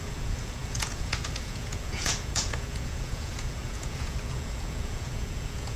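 Plastic clicks as a credit card is pried under the edge of a netbook keyboard to free its retaining clips: a few light clicks, then two sharp snaps about a third of a second apart around halfway through.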